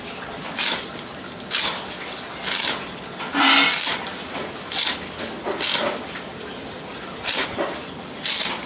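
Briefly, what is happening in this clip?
A kitchen knife chopping a bundle of pandan leaves on a wooden chopping board.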